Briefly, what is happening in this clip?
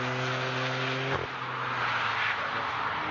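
Several cars' engines passing one after another, their engine notes rising and falling and overlapping.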